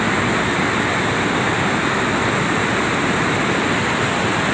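Steady, even outdoor background noise with no distinct events.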